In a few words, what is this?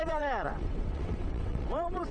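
voice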